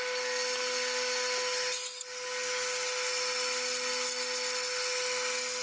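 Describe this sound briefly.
Clarke Woodworker bandsaw running with a steady hum and whine, its blade cutting through small wooden blocks.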